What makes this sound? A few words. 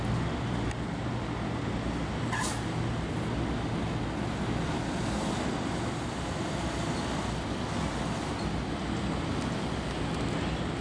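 machinery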